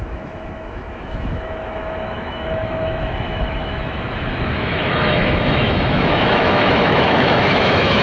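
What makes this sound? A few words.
jet airliner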